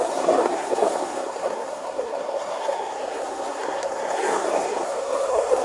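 Steady, even background noise like a distant hiss or rumble, with no distinct events apart from a faint click a little past the middle.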